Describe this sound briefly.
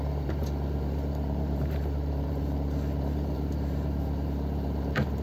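Steel motorboat's engine running steadily with an even drone.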